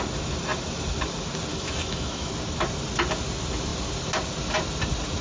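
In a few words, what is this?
hand tools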